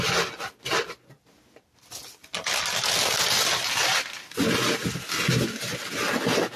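Packing paper being crumpled and pushed into a cardboard box, in irregular rustling bursts with a short pause about half a second in.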